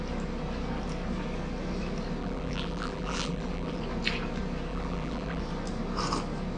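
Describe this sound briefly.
Close-up eating sounds: chewing and wet lip-smacking.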